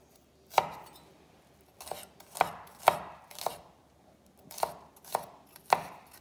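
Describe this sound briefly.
Chef's knife slicing garlic cloves on a wooden cutting board.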